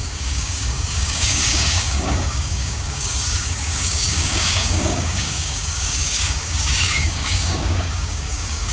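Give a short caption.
Loaded coal hopper wagons of an Aurizon coal train rolling past on a curve: a steady low rumble of steel wheels on rail with a high hiss from the wheels.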